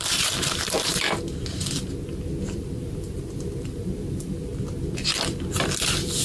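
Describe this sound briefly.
Thin plastic packaging crinkling and tearing under handling.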